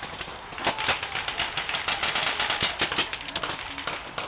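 Paintball markers firing in rapid, irregular volleys, many sharp pops a second from several guns overlapping.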